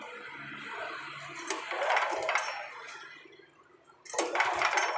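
Two rattling pulls on the recoil starter of a Honda GX390 engine, about two seconds apart, the second louder. The engine does not catch, fitting its reported hard starting.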